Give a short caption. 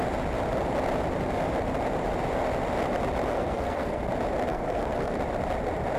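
Motorcycle engine running.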